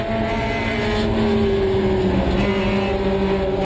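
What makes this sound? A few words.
car engine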